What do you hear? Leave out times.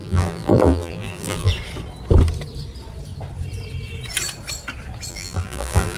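Scattered knocks, clicks and scrapes of metal engine parts and hand tools being handled and fitted on a small gasoline engine.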